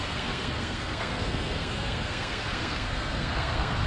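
A vehicle driving slowly through a brick-lined tunnel: a steady low engine and tyre rumble on a wet, rough floor, growing a little louder near the end.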